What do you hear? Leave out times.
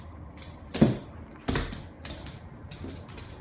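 Small dog's claws clicking and skittering on a hardwood floor in quick, irregular taps.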